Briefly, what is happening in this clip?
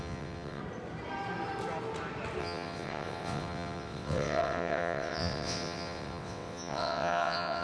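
A basketball being dribbled and bouncing on a gym floor, with brief high squeaks of sneakers, under indistinct shouting and talk from players and spectators. Everything echoes in the large gym.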